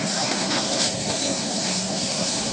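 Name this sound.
sickle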